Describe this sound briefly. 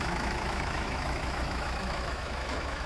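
Diesel tractor engine running steadily with an even low rumble.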